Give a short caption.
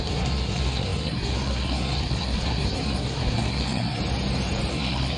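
Steady drone of a light propeller airplane's piston engine and propeller heard inside the cabin: a constant low hum of evenly spaced tones under a broad rushing noise, unchanging throughout.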